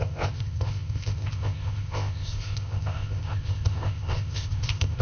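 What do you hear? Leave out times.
Pencil scratching across paper in bursts of quick sketching strokes, with pauses between, over a steady low electrical hum.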